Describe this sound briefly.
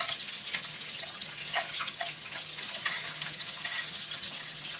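Masala-coated kizhangan (sand whiting) fish shallow-frying in oil on a tawa: steady sizzling with many small crackles.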